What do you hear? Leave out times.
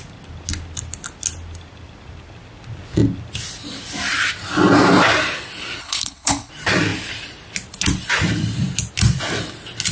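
Small silver neodymium magnet balls clicking as they are snapped one by one onto a growing cluster, in scattered sharp clicks.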